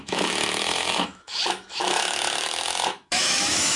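Cordless drill boring holes through plywood, running in stretches of about a second with three short stops between them.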